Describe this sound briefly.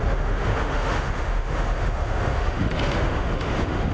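Cabin noise of a skydiving plane: a steady engine drone with rushing wind.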